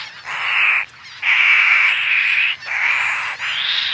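Brown pelican nestlings giving a series of hoarse, hissing calls, each half a second to over a second long, with short breaks between them.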